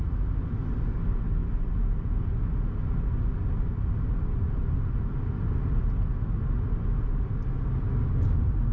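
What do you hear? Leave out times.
A car driving along a road: steady low road and engine rumble that holds even throughout.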